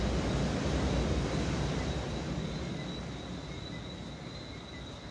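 Tropical night ambience: a steady high-pitched chorus of night insects and frogs, with a low rumble that swells about half a second in and fades away over the next few seconds.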